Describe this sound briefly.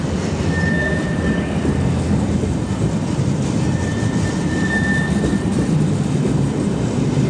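ICE 1 (class 401) high-speed train pulling slowly out of the station, its carriages rolling past with a rumble that grows steadily louder as the rear power car draws near.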